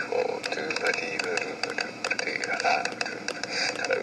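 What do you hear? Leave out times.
Playback of a recorded tapping trial on a handheld voice recorder.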